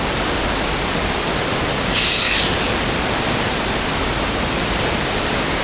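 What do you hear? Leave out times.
Steady, even hiss of a camera's microphone recording a quiet room.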